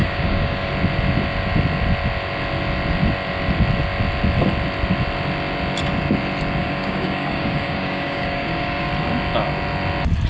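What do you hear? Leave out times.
Wind rumbling on the microphone over a steady hum made of several fixed tones.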